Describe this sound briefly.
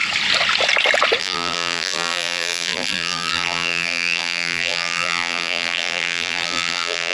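Water trickling and splashing around a fishing kayak, with a few sharp knocks.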